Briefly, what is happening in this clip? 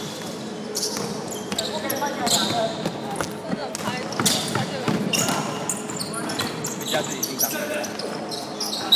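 Basketball game play in a large sports hall: the ball bouncing on the court, brief high squeaks and indistinct players' voices calling out, all with hall echo.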